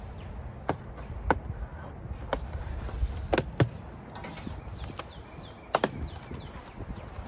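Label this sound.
cardboard box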